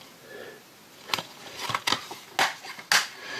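Plastic Blu-ray cases being handled, giving a series of sharp clicks and clacks, the loudest about three seconds in.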